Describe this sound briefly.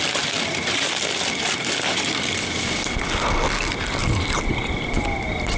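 Paper takeout bag rustling and foil wrappers crinkling as food is dug out.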